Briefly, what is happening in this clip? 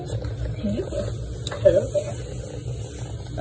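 Brief, quiet murmurs and fragments of voices over a steady low room hum.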